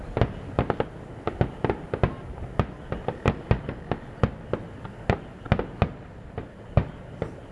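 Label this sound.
fireworks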